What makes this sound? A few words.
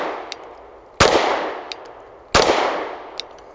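pistol shots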